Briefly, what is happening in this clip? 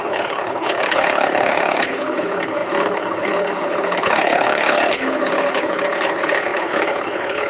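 A BLUEROCK MWS-808PMO motorized wire stripper runs steadily: its 1 HP gear-driven motor and cutter rollers hum, with scattered clicks.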